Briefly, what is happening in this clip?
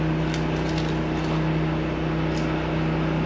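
Steady low machine hum with a faint, even tone, and a few faint clicks.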